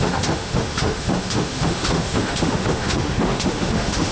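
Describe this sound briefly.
Ex-GWR 2800-class 2-8-0 two-cylinder steam locomotive working a train toward and past, with steam hiss and a steady run of sharp beats growing steadily louder as it draws near.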